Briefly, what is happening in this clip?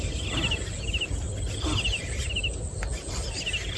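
An insect chirping steadily outdoors.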